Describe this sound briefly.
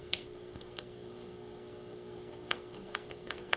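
Keys on a Tandy TRS-80 Model 100 keyboard clicking as they are pressed.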